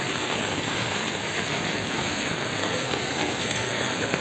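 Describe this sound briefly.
Steady rain, an even hiss with no distinct drops or knocks standing out.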